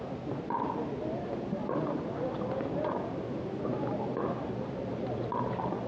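Pickleball paddles hitting a plastic pickleball back and forth in a soft exchange at the net: six sharp pocks, a little over a second apart.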